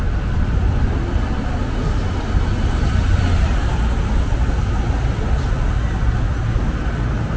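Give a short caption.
City street traffic: a steady low rumble of passing vehicles.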